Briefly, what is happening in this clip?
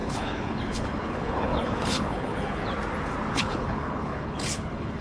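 Street background noise: a steady low hum of traffic, with several short, high, hissy sounds scattered through it.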